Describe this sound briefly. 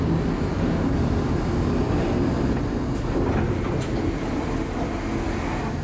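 Passenger elevator.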